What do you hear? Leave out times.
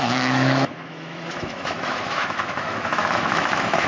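Rally car engines revving hard through a corner, their pitch climbing and dropping with each gear change, one of them a Mitsubishi Lancer Evolution.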